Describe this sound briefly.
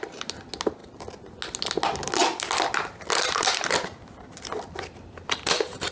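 Clear plastic packaging of a dog's fetch ball crinkling and tearing as it is worked open by hand, in bursts with short pauses, and a couple of sharp snaps.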